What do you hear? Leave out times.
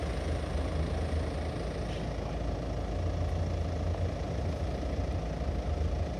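A road vehicle's engine idling steadily, a low even hum.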